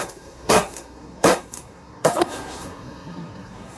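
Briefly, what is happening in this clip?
Kitchen cooking sounds.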